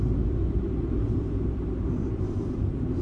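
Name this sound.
rumble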